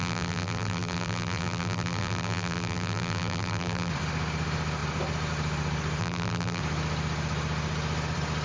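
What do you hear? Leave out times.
Wood-Mizer LT15 portable sawmill's engine idling steadily while the saw head stands still between cuts.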